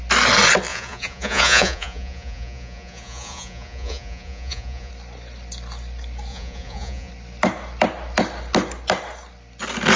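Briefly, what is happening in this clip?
Spoon scraping packed freezer frost in three bouts of short scrapes.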